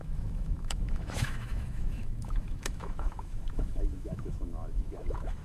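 Steady wind rumble on the microphone, with water lapping at a kayak hull and a few sharp clicks and knocks from the fishing gear, the clearest about half a second in and about two and a half seconds in.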